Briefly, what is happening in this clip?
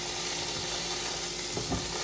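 Beef bones sizzling steadily as they brown in the bottom of an Instant Pot.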